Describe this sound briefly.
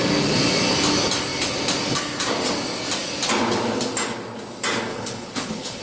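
Street ambience in a metalworking lane.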